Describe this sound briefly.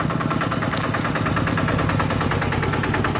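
Two-wheel walking tractors' single-cylinder diesel engines running under load with a rapid, steady putt-putt beat as they haul trailers of rice sacks.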